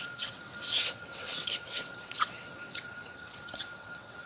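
Chewing and biting into a curried jumbo patin (pangasius catfish) head eaten by hand, with scattered soft, short wet mouth clicks.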